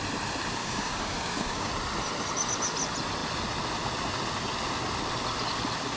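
Pond surface aerator churning and spraying water: a steady, noisy rush of splashing water. A short run of faint, rapid high ticks comes about two seconds in.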